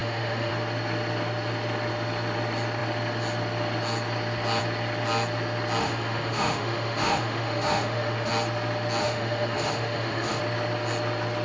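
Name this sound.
rose engine lathe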